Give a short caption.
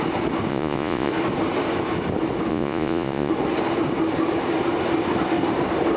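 A Takamatsu-Kotohira Electric Railroad vintage electric train (class 5000 No. 500 with class 1000 No. 120) running at a steady speed, heard from the front of the car. The wheels clatter over the track with scattered clicks over a steady hum.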